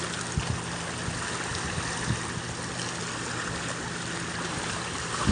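Small waves lapping and trickling among the rocks and pebbles at the water's edge, a steady gentle wash. A gust of wind buffets the microphone near the end.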